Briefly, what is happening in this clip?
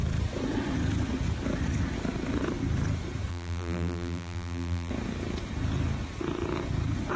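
A Maine Coon cat purring while being stroked, a low rumble swelling and easing with each breath.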